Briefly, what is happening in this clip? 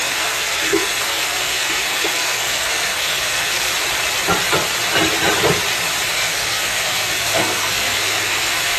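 Ground beef, bell peppers and onions sizzling steadily in a frying pan, with a few scattered pops and crackles.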